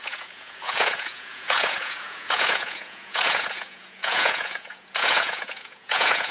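Lawn mower engine's recoil starter being pulled over and over, about once a second, eight rasping pulls in a row as the engine turns over; it does not catch and run.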